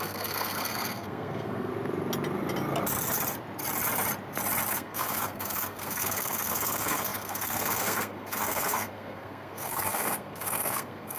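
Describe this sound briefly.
A hand turning chisel cutting the rim of a large wooden disc spinning on a lathe, making a continuous rasping scrape.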